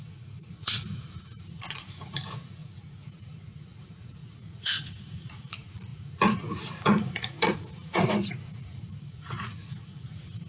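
Scissors snipping through plastic drinking straws: two sharp snips about four seconds apart, then a cluster of lighter clicks and taps.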